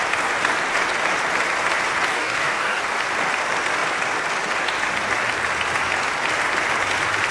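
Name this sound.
applause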